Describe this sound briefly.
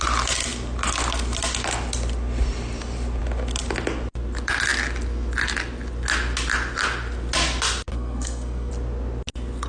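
Edible chalk being bitten and chewed.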